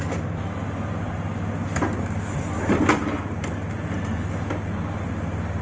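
Scattered plastic clicks and knocks from a printer's casing and scanner lid being handled, the loudest cluster about two and a half seconds in, over a steady low hum.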